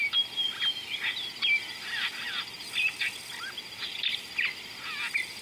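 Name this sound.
bird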